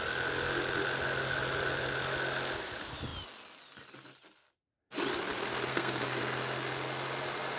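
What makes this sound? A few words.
jigsaw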